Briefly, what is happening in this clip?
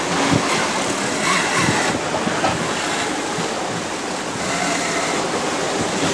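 Rushing of wind and breaking swell around a yacht under sail, with wind buffeting the microphone and a couple of light knocks.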